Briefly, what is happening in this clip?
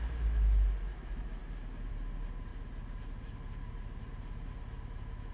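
2006 Audi TT 3.2's VR6 engine running through its stock exhaust in an enclosed garage.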